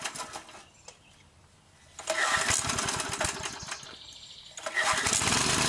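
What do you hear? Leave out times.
Small gasoline engine of a front-tine rototiller being pull-started.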